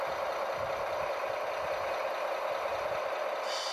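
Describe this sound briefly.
Radio-controlled scale model construction machines running: a model wheel loader's drive and hydraulics working steadily as it handles rock.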